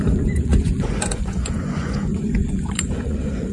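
Low steady rumble of wind and water around a small fishing boat, with a few faint clicks and taps as a landed bass is lifted from the net and handled.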